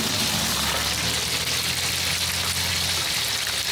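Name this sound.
frying oil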